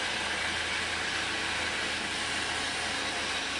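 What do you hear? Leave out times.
Homemade band sawmill running steadily as its blade cuts lengthwise through a teak log, the continuous whine and hiss of the blade in the wood over a low machine hum.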